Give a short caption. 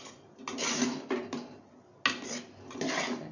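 A metal spoon scraping and knocking against a metal cooking pot as egg fried rice is stirred.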